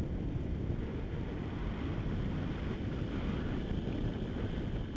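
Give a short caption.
Airflow buffeting the microphone of a camera carried on a paraglider in flight: a loud, steady, low rumble that swells and eases with the gusts.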